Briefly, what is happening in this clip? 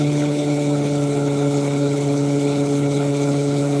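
Portable fire pump engine running hard, driving water through the attack hoses to the jets.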